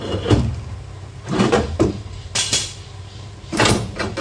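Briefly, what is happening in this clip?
Irregular metallic clicks and clatter of locking clamps and a sheet-steel patch panel being handled and adjusted against a car's mudguard, over a steady low hum.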